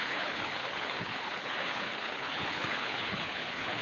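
Swollen hill-river floodwater rushing over a washed-out road embankment: a loud, steady rush of water, with rain falling.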